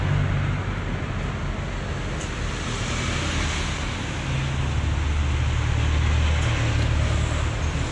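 Steady rumble of motor traffic and engines running nearby, a low drone that swells and shifts in pitch around the middle and eases off again.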